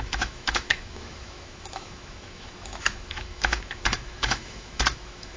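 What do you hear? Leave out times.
Irregular clicking of computer keyboard keys, a couple of dozen sharp key presses spread unevenly, as comment blocks are selected and deleted in a code editor.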